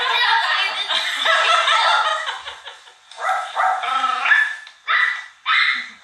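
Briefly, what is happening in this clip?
Two women imitating dogs with their voices, one yipping like a small yappy dog and the other barking like an angry dog, in short bursts broken by laughter.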